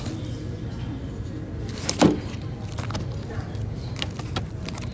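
Shrink-wrapped vinyl LP records being flipped through in a bin: light plastic rustles and small taps, with one sharp knock about two seconds in, over a steady low hum.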